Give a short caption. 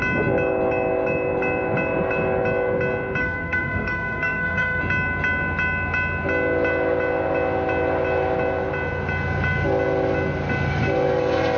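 A passing freight train's rumble fading away.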